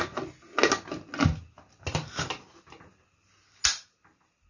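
Aluminium pressure cooker being moved and gripped by its handle: a run of short metal knocks and clatters, then one sharp click about four seconds in.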